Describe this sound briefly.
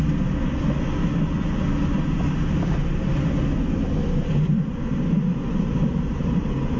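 Cabin noise inside a 2018 Tesla Model 3 Mid Range RWD at track speed: steady, loud road and tyre roar with wind noise, and a faint steady high tone over it.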